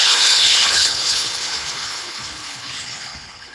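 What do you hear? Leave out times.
Angle grinder with a thin cut-off disc cutting through a steel bike frame, a steady high grinding hiss.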